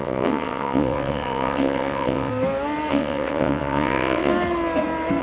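Sport motorcycle engine revving up in the first second, then held at high, nearly steady revs during a stunt run, its pitch creeping slowly upward.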